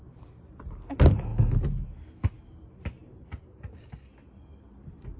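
Insects chirring steadily in a high, even drone. About a second in, a loud thump and rustle, followed by a few faint ticks.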